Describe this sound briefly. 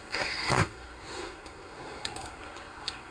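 Gloved hands handling tools and parts on a workbench.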